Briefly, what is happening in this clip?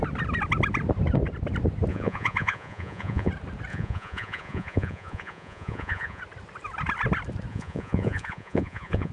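A large flock of heritage turkeys calling all around: a steady chatter of short, rattling clucks and gobbles from many birds.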